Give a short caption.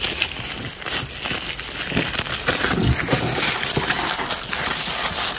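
Clear plastic wrapping crinkling and rustling as a folding plastic basket is unwrapped, with scattered clicks and taps from its stiff plastic panels.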